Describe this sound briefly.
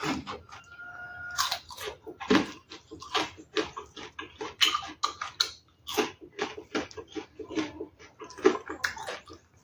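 A person chewing and lip-smacking close to the microphone while eating rice, fried fish and sambal by hand: a dense, irregular run of mouth smacks and clicks.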